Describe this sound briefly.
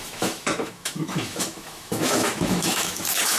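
A paper instruction leaflet and packaging being handled.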